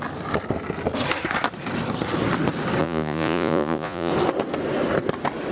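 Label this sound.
skateboard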